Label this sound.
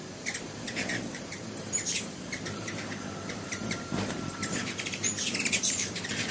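hummingbird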